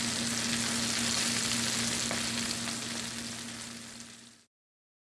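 Cornmeal-coated panfish fillets sizzling in butter in a cast-iron skillet, a steady hiss with a faint low hum under it. The sizzle fades and stops short a little before four and a half seconds in.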